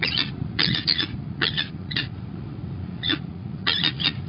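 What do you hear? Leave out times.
Peregrine falcon nestlings giving rapid, high, thin begging cheeps while being fed at the nest scrape.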